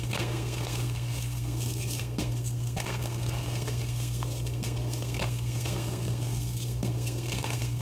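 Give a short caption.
Hands squeezing and crushing crumbly reformed gym chalk powder, the clumps giving a soft crunching with sharp crisp snaps scattered throughout. A steady low hum runs underneath.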